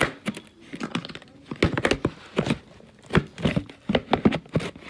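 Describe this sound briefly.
Fine, fluffy dirt crackling and crunching as it is sucked up through an open vacuum hose, in dense irregular clusters of sharp crackles.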